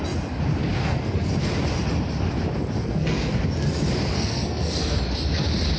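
Freight train of autorack cars rolling past, a steady rumble of steel wheels on the rails with faint clicks as the wheels cross rail joints.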